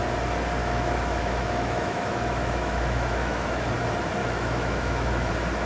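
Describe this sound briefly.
Barge engine room: loud, steady machinery noise with a deep engine rumble and steady whining tones.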